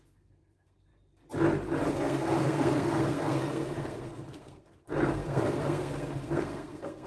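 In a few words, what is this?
sewing machine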